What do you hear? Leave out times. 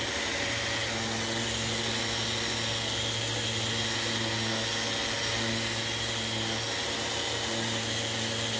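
Festool Rotex RO 150 eccentric (random-orbit) sander running steadily with a 220-grit disc pressed flat on a block, sanding the surface.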